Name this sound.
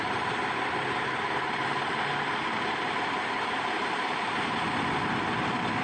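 fire truck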